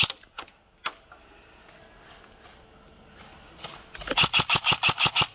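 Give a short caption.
Airsoft electric rifle firing two rapid full-auto bursts of a dozen or so shots each.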